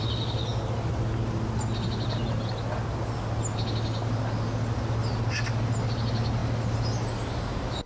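Small birds chirping in short repeated bursts over a steady low hum and background noise, with a sharp click at the start and another about five and a half seconds in. The hum and noise cut off abruptly about a second before the end, leaving fainter chirps.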